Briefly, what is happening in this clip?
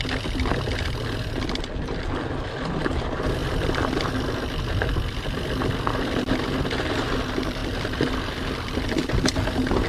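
Mountain bike riding down a dry dirt trail: tyres rolling over dirt, small rocks and dry leaves, with small clicks and rattles from the bike, and wind rumbling on the chest-mounted camera's microphone.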